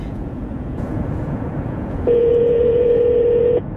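Telephone ringback tone of an outgoing call, one steady ring about a second and a half long starting about two seconds in, over steady road noise inside a moving car.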